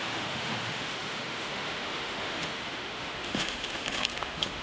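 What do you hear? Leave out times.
Steady wash of sea surf breaking on a rocky shore below.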